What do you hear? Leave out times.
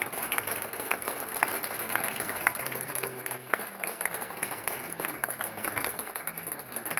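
Audience applauding steadily, dense clapping with a few voices and brief calls from the crowd.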